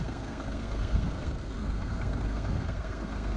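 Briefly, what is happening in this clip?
Mercedes Sprinter 310's four-cylinder diesel engine idling steadily.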